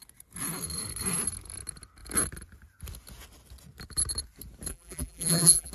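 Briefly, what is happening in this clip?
Heavy zipper on a canvas swag being unzipped from inside in several tugs, with the canvas rustling and scraping between pulls.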